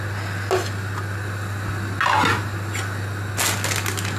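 Kitchen handling sounds on a granite countertop: a few light clicks and one louder knock, with a short ring, about two seconds in, as a plate or dish is set down. A steady low hum runs underneath.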